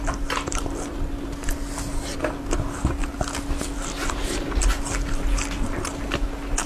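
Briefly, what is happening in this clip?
Biting and chewing of sachima, a puffed fried-dough snack bar, with many small crisp crackles as it is chewed.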